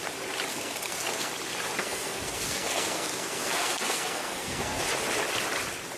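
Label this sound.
waves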